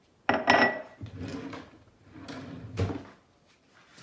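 Kitchen clatter of dishes and utensils: a sharp ringing clink about half a second in, then rummaging and handling noise, with another knock about three seconds in, as a cup is put down and a spatula is picked up.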